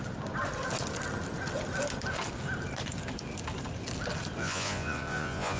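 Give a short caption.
Scattered sharp wooden knocks and clatter as logs and poles are handled and set on a log wall, over a steady background of birds calling.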